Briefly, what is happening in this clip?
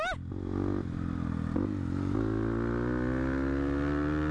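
Crossfire RM250 dirt bike's 250 cc engine, heard close up, revving up and dropping back again and again as the rider works the throttle and shifts gears.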